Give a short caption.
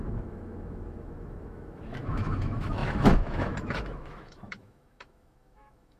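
Steady road noise inside a moving car.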